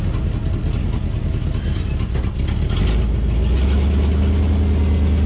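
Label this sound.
truck engine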